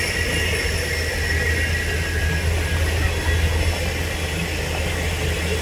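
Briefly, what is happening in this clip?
Cessna Caravan's single turboprop engine running as the plane taxis.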